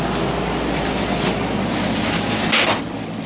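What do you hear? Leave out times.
A steady low hum with scattered clicks and knocks from handling hive equipment.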